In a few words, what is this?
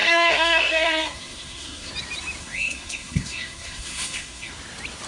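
sheep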